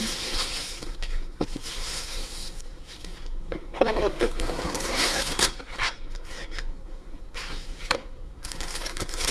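A cardboard gift box being unboxed by hand: the lid scraping off and tissue paper rustling and crinkling, in uneven bursts with short pauses and a few light clicks.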